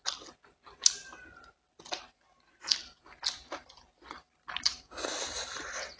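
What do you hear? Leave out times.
Close-miked chewing and wet mouth smacks of someone eating curried chicken leg meat, in an irregular run of clicks.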